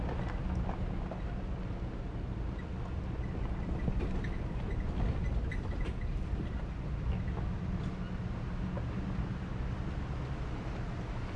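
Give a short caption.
A vehicle driving along a bumpy dirt road, heard from a camera mounted outside the body: a steady low rumble of tyres, engine and wind on the microphone, with scattered small ticks and knocks.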